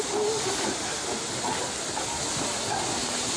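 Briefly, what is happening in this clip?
Steady hiss of steam escaping from the LNER D49 4-4-0 steam locomotive No. 62712 Morayshire as it stands in the station.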